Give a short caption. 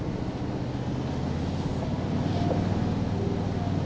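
2023 Toyota Tundra TRD Pro's twin-turbo V6 running at a steady low hum as the truck crawls along a dirt trail, heard from inside the cab, with tyre and trail noise and a few light rattles.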